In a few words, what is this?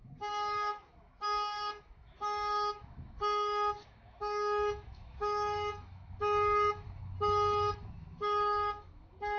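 car alarm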